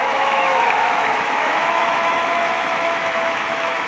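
A large crowd applauding steadily.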